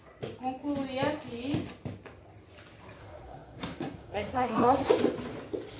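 Indistinct talking, a child's voice among it, in two stretches, with a few short knocks between them from a mop being handled in a plastic spin-mop bucket.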